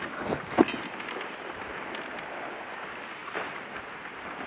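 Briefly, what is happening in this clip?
Dog team pulling a musher along a trail: a steady rushing noise with wind on the microphone, broken by a few sharp knocks.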